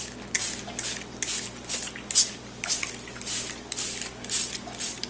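Plastic trigger spray bottle spritzing beet juice over a vinyl doily laid on paper: a quick run of short hissing sprays, about two a second.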